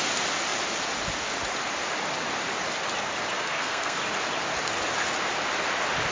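Steady hiss of wind and rustling brush, with one faint knock about a second in.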